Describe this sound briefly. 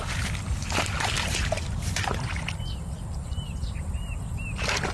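Muddy shallow water splashing and sloshing in repeated bursts as hands grab fish in it, over a steady low outdoor rumble.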